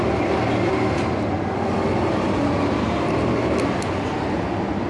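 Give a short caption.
Go-kart engines running inside an indoor karting hall.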